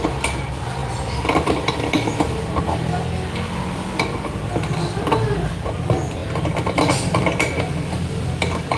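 Scattered light clicks and taps over a low steady hum.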